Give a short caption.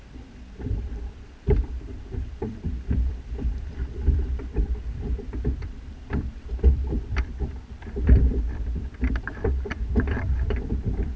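Sailing kayak's mast and rig heard from a camera at the masthead: a steady low rumble with irregular knocks, clicks and rattles from the mast, fittings and sail as the boat rocks.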